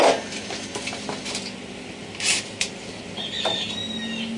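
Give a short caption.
Electric hand drill boring into aluminium T-slot extrusion, run in a string of short bursts with brief stops and a longer final run.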